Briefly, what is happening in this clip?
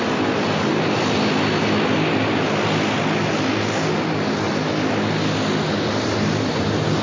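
Propeller airplane engines running steadily: an even rush of engine and prop noise with a low steady hum beneath it.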